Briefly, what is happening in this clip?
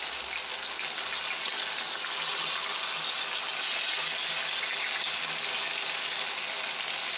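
Marinated chicken pieces frying in coconut oil in a pan: a steady sizzle with crackling pops.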